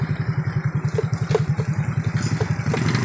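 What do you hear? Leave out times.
Small motorcycle engine running at low revs with a fast, even putter; a few light clicks sound over it.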